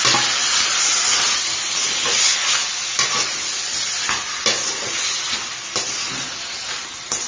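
Raw chicken pieces and sliced onion sizzling in hot oil in a metal kadai, frying in the first minutes of browning. A slotted spatula scrapes and knocks against the pan every second or so as the pieces are stirred.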